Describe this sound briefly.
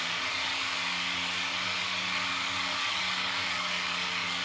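Antique farm tractor's engine running steadily under load as it pulls a weight-transfer sled in a 3,500 lb, 6 mph tractor pull.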